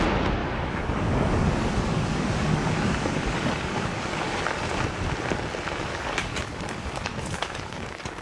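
Explosive charges blasting a river ice jam: a sudden loud blast, then a long, steady rush of water and shattered ice falling back, with many small scattered impacts in the last few seconds as the fall thins out.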